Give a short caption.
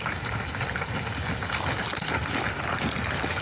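A herd of cattle walking over snow-covered ground: the soft shuffling and crunching of many hooves.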